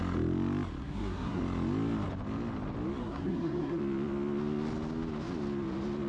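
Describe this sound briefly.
Dirt bike engine under throttle while riding through sand.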